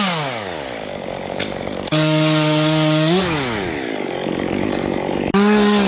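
Two-stroke chainsaw cutting through a tree trunk: three times the engine starts at a steady high pitch and then drops in pitch as the chain bites into the wood.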